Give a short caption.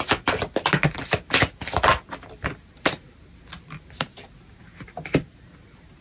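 A deck of oracle cards shuffled by hand.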